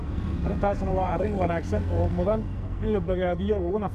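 A man talking over a low, steady rumble of road traffic that grows louder around the middle.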